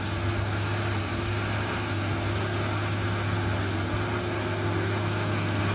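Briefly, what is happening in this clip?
Shantui crawler bulldozer's diesel engine running steadily under load as it pushes soil.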